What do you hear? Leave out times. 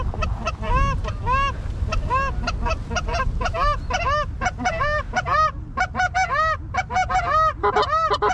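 A flock of Canada geese honking.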